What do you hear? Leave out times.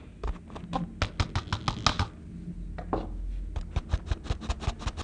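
A wire whisk scraping and stirring flour through a fine-mesh stainless steel sieve in quick, regular strokes.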